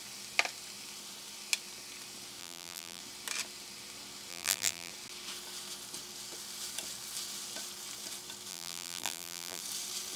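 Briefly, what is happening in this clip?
Ground pork frying in oil in a nonstick wok, sizzling steadily while a wooden spatula stirs it, with frequent sharp scrapes and taps of the spatula on the pan.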